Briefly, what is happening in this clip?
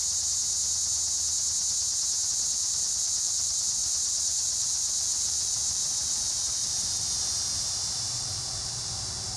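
Linne's cicada (Neotibicen linnei) calling: a high, buzzing drone.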